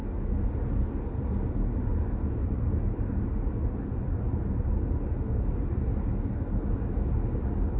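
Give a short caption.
Car driving along a road: steady low road and engine rumble.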